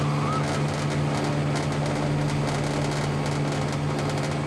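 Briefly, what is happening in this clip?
River boat's engine running steadily under way, a constant low drone.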